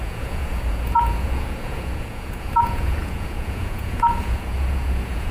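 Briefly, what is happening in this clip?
Nokia 3806 keypad tones.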